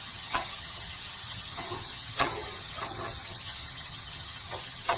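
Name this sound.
griddle sizzle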